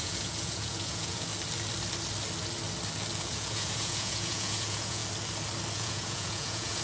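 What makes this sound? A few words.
frying steak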